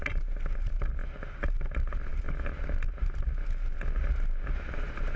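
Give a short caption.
Downhill mountain bike running fast down a rough trail: wind buffeting the microphone, tyre and trail noise, and frequent clicks and rattles from the bike over bumps.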